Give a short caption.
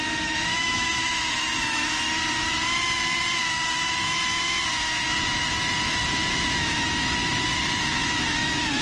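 FPV drone's electric motors and propellers whining steadily, the pitch wavering slightly with throttle, over a low rush of prop wash and wind.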